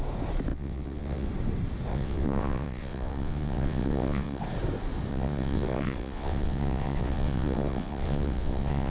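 Wind buffeting an action camera's microphone as an inline skater moves at speed, over the rumble of the skate wheels rolling on asphalt. The noise is dense and low, with uneven swells every second or so.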